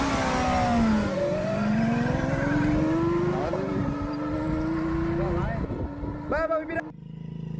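Hero Honda motorcycle engine pulling away under the load of three riders: its pitch dips once about a second in, then climbs steadily as it accelerates. Voices shout over it near the end.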